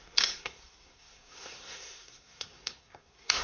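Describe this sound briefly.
A few sharp knocks and clicks as a wooden block and parts are handled on a metal drill-press table.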